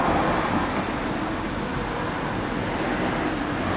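Honda CBR400R's 399 cc parallel-twin idling steadily through an Arrow aftermarket muffler, with no revving.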